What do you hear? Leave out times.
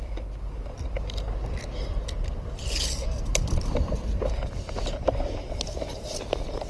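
Footsteps crunching on gravel, with scraping and rustling of clothing against a body-worn camera's microphone over a low rumble of handling noise.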